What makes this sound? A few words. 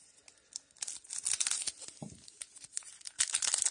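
card pack wrapper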